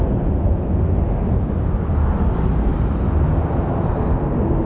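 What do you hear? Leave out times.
Highway traffic going by, a steady road noise with a low rumble that swells as vehicles pass one after another.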